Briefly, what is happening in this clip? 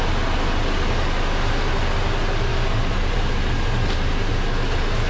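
Bus engine idling, a steady low rumble heard from inside the passenger cabin.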